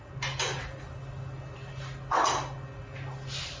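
Three short rustling sounds as a filled pita falafel wrap is handled and folded, the middle one loudest, over a steady low hum.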